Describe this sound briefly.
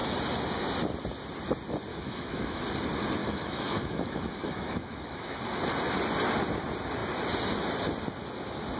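Ocean surf breaking over rocks and washing up the shore, swelling and easing with each wave. Wind buffets the microphone throughout.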